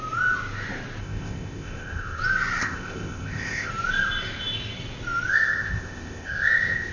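A bird calling over and over, about five short calls a second or so apart, several sliding up in pitch as they start, with fainter answering calls between them.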